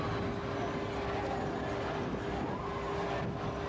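Steady city street noise: a continuous wash of traffic with a low, even hum and faint voices from the crowd on the sidewalk.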